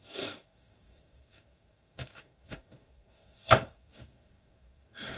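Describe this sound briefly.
A few scattered light clicks and taps.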